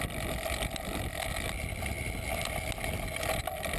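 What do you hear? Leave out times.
Wind rumble and road noise picked up by a GoPro mounted on a mountain bike descending a rocky trail at speed, with many small knocks and rattles from the bike over rough ground.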